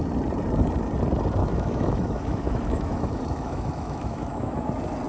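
Wind buffeting the microphone and tyre noise on asphalt from a Pacific Bike Mizone electric scooter riding along at about 25 km/h.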